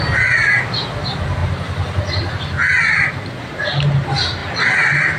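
A crow cawing in the background, about four short caws spaced a second or two apart, fairly faint.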